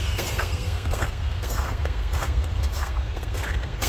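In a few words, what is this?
footsteps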